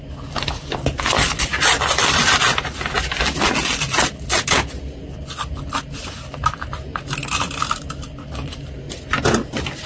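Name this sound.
paper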